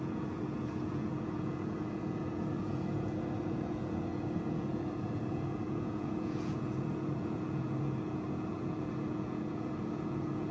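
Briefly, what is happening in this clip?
Agaro air fryer oven running: its fan and heater hum steadily, a constant tone over an even whir.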